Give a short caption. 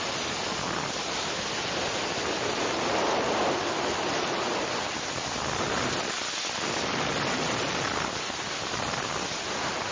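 Wind rushing over a helmet camera's microphone during wingsuit freefall.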